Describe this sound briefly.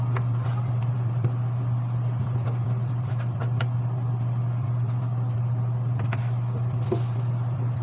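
A steady low hum throughout, with light scrapes and clicks now and then from a kitchen knife peeling a bottle gourd.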